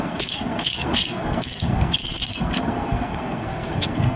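A 1/2-inch drive ratchet handle being swung back and forth, its pawl clicking in several short bursts of rapid clicks over the first three seconds, then only a few faint ticks.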